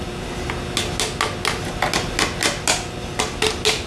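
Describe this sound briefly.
Ball-peen hammer tapping lightly around the copper windings of a GM CS144 alternator stator, knocking swollen or out-of-place windings back so they won't rub the rotor.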